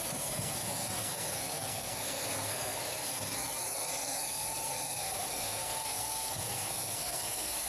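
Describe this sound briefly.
Rotovac Bonzer carpet-extraction tool running on truckmount vacuum as it is worked over carpet tile: a steady rushing of suction and spray hiss, with a faint thin whine in it.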